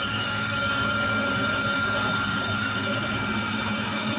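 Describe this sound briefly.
A 5-axis CNC router's spindle milling an aluminum impeller: a steady machine whine in several high pitches over the noise of the cutter working the metal.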